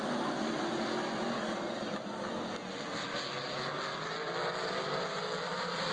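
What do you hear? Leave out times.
A pack of winged sprint cars racing, many engines loud and revving with rising and falling pitch as they pass.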